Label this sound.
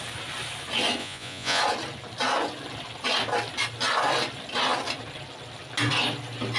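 stirring pot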